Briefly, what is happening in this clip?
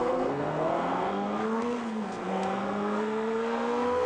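Car engine accelerating hard through the gears, heard from inside the cabin.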